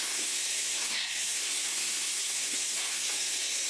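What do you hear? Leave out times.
Steady hiss of a plastic vacuum thermoforming machine's compressed-air and vacuum system running, with a faint steady machine hum beneath it.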